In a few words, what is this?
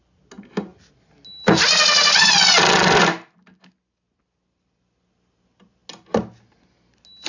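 power tools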